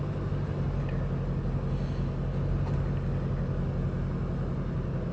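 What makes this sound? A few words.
car engine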